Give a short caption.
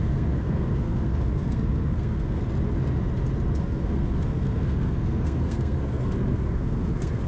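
Airbus A330-200 cabin noise heard from a window seat beside the engine while the jet taxis: a loud, steady low rumble of the turbofans with a faint, even whine above it.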